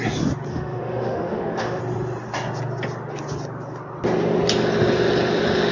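Dixie Narco 501E vending machine's vend motor switching on abruptly about four seconds in and running with a steady hum during a diagnostic motor test of motor one. Before it starts there are a few light clicks over a low background hum.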